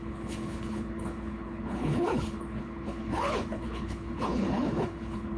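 Backpack zipper being pulled shut in three short strokes, beginning about two seconds in, over a steady low hum.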